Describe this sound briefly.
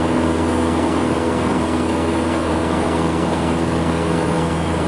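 Piper Super Cub's piston engine and propeller running steadily at takeoff power, heard from inside the cockpit during the takeoff run and climb.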